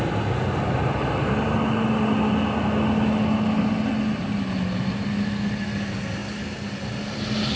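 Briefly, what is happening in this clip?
A motor vehicle's engine running.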